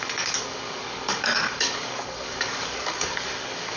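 Metal spoon clinking and scraping against a stainless steel pan as raw chicken pieces are stirred, over a faint steady sizzle of the chicken frying. A quick run of clicks opens it and another cluster comes about one and a half seconds in, then only a few.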